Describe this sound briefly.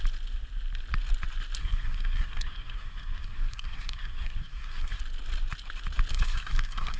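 Mountain bike riding fast down a dirt trail: tyres rolling over dirt and the bike rattling and clattering over bumps, with wind rumbling on the camera microphone.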